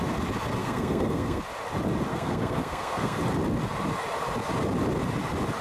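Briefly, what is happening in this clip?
Rush and rumble of two express trains crossing at speed, heard from the open doorway of one of them, with heavy wind noise on the microphone.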